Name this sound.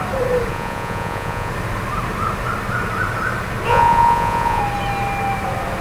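howl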